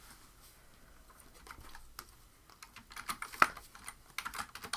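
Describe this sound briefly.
A trading card pack wrapper being torn open and crinkled.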